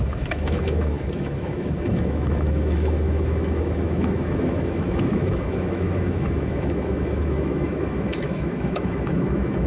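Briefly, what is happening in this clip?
Road and engine noise inside a moving car's cabin: a steady low rumble, broken by a few sharp knocks.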